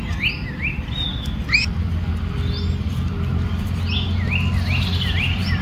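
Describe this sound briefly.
A songbird singing short runs of quick, swooping whistled notes, four or five to a run, repeated several times, over a low steady hum.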